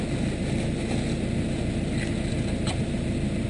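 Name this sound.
motor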